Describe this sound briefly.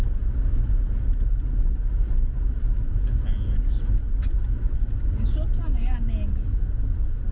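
Steady, loud low rumble of a car driving on a rough unpaved dirt road, heard inside the cabin: tyre and road noise with the engine running.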